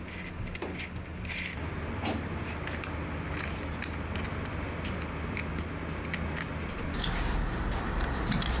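Small magnetic metal balls clicking together in quick, irregular ticks as they are snapped and pressed into place on a ball structure. The clicks come thicker near the end, over a steady low hum.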